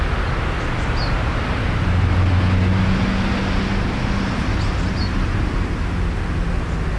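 Outdoor pond ambience: a steady background hiss, a low hum that swells for a couple of seconds early in the middle, and a few faint, high bird chirps spaced a few seconds apart.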